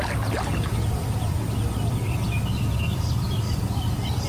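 A hooked giant snakehead splashing briefly at the surface in the first half second, over a steady low rumble. Faint bird chirps follow in the background.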